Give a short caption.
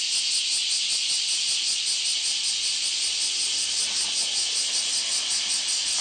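Container freight train hauled by a JR Freight EF210 electric locomotive passing at close range, with a loud, steady high hiss throughout.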